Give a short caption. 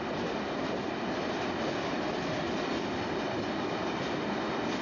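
Amtrak Amfleet passenger cars rolling past along the platform: a steady rumble and rush of the train, with the wheels clicking over rail joints many times.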